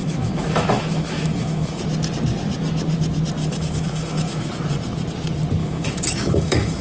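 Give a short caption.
A few light clicks and taps of small objects being handled, with faint rubbing, over a steady low hum.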